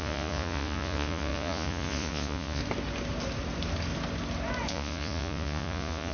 Kampung Lubok Buaya, Langkawi, Kedah, Malaysia - drone log 24/02/2013
Pantai Cenang, Langkawi, rain under big tree, ocean waves, distant traffic drone
(zoom h2, binaural)